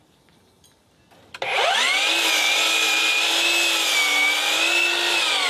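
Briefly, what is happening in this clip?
Scattered knocks from timber being handled.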